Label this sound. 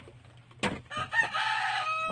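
rooster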